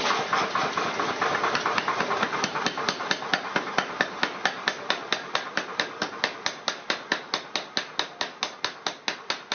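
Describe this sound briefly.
Power hammer pounding a red-hot iron trowel blank in a long run of rapid, even blows.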